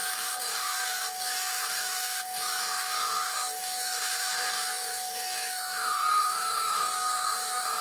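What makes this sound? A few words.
metal lathe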